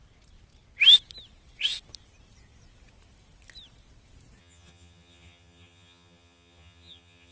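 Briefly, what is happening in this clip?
Francolin (teetar) calling.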